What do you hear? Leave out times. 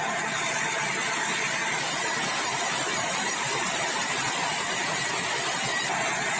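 Sawmill band saw ripping keruing hardwood into long boards: the blade runs steadily through the timber with the mill's drive running underneath, a loud, dense, unbroken noise.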